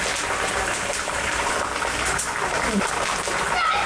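Green leaves frying in hot coconut oil in an iron kadai: a steady, dense sizzling and crackle of bubbles as the water cooks out of the leaves.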